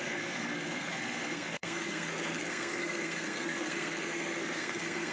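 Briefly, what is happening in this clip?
Small rice mill hulling paddy, running with a loud, steady mechanical drone while milled rice pours from its chute into a sack.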